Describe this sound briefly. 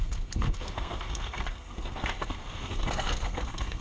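Canyon Sender downhill mountain bike ridden fast over a rough dirt trail: steady rumble of tyres and wind on the microphone, with frequent sharp knocks and rattles from the bike over roots and bumps.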